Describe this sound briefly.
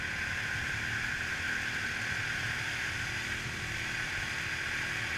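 Racing kart engine running at speed, heard up close from the kart itself.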